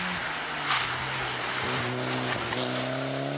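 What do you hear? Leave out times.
Mitsubishi Lancer Evolution VIII rally car's turbocharged four-cylinder engine accelerating hard past and away.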